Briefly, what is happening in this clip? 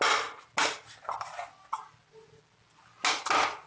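Kitchen utensils knocked down on a marble countertop.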